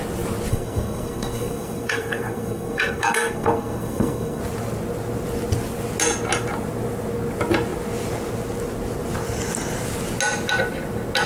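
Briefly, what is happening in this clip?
Allen wrench working 1/2-13 socket head cap screws down into a steel vise mounting plate: irregular metallic clicks and taps as the key is seated and turned, over a steady low hum.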